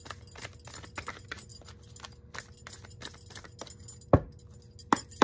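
A deck of tarot cards shuffled by hand: a steady patter of soft card clicks, then a few sharp card slaps in the last second and a half, the first of them the loudest.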